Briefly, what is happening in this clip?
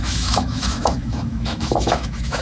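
Light taps and clicks.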